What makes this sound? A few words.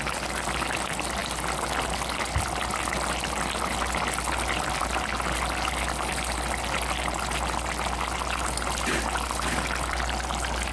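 boiling liquid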